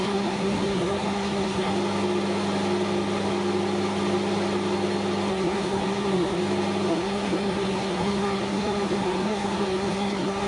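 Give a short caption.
Metal lathe running at a steady speed: an even motor-and-spindle hum with no change in pitch, while turning the puller plate down towards about 96.5 mm diameter.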